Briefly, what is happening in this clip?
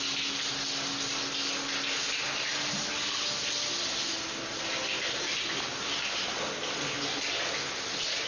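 Water running from a wall tap and falling into a plastic bucket full of water: a steady splashing hiss.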